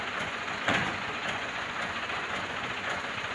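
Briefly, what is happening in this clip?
Diesel dump truck engine running at a steady idle.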